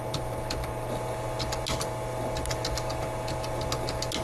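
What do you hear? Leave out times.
A steady low hum with scattered, irregular small clicks.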